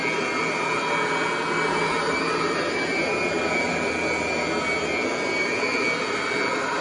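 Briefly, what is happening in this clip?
Kirby 514 upright vacuum cleaner running steadily while being pushed over carpet, its fan motor giving a constant high whine over the rush of air.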